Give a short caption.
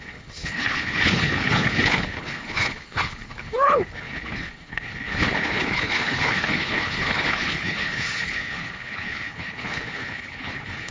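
Wind buffeting an action camera's microphone as a cyclist rides into a strong headwind, loud and rising and falling in gusts. The rider's voice breaks through briefly now and then.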